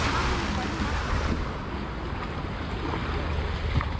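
Small waves washing up onto the sand, with wind rumbling on the microphone. The wash is strongest in the first second and a half, then eases.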